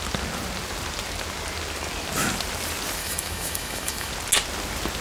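Light rain falling steadily, with a single sharp, loud crack about four and a half seconds in.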